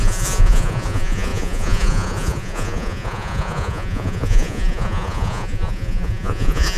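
A domestic cat purring close by, a low rumble that swells and eases, with a few brief rustles over it.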